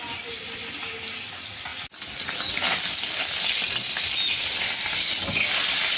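Fish pieces frying in hot oil in a karahi on a gas burner: a continuous sizzle that cuts out for an instant about two seconds in, then comes back louder, with a metal spatula stirring and turning the fish in the pan.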